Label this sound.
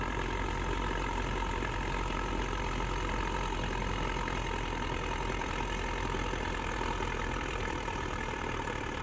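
tractor engine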